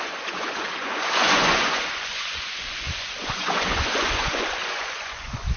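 Small sea waves breaking and washing up the beach, with a louder surge of surf about one and a half seconds in. Wind buffets the microphone near the end.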